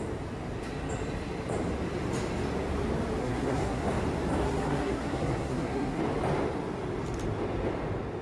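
New York City subway train of R62-series cars running through the station. A steady rumble with wheels clicking over the rail joints swells to its loudest about six seconds in, then eases off.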